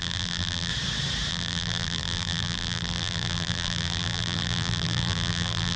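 Steady insect drone in woodland, a continuous high buzz, over a low steady rumble.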